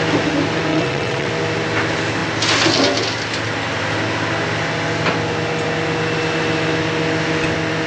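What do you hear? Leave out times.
Scrap-yard material handler working with a lifting magnet over a steady engine hum.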